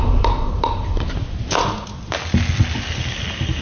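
A table tennis ball tapping on a paddle five times in quick, uneven succession, each tap a short pinging click. It is followed about two seconds in by a steady hiss that lasts to the end.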